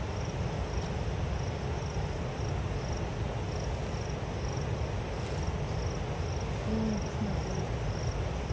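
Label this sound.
insect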